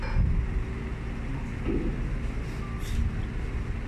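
Steady low background rumble with a soft low bump about half a second in.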